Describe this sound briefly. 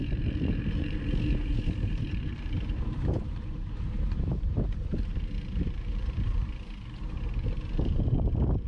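Wind buffeting the microphone of a mountain bike ride, with the bike rattling over a dirt trail and scattered knocks from bumps.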